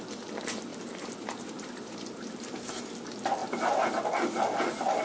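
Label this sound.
stirring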